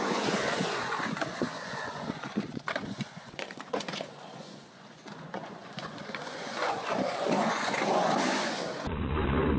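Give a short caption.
Skateboard wheels rolling and carving on a concrete bowl.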